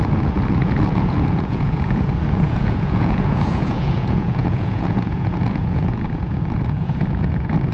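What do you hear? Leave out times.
Wind rushing over the microphone of a moving bicycle: a steady, deep rumble that holds throughout.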